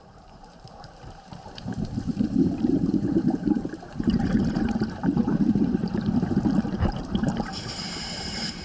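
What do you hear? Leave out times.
Scuba diver breathing through a regulator underwater: a gurgling rumble of exhaled bubbles most of the time, broken by three hissing inhalations.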